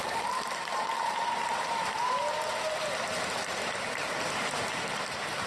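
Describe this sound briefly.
Audience applauding after a stage performance ends.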